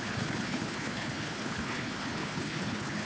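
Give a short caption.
Virto VPM 1200 circular vibrating screen running steadily, its vibratory drive humming under the rushing of water as plastic flakes are dewatered on an 800 micron mesh.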